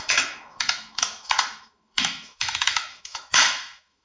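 Keystrokes on a computer keyboard, typed in short runs of a few clicks with gaps between them. Near the end comes one harder, louder stroke as the Enter key is pressed.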